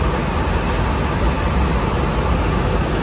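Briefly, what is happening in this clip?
Steady cabin noise of an airliner in flight, the engines and rushing air heard from a window seat as a deep, even rumble with a hiss over it.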